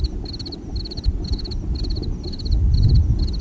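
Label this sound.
cricket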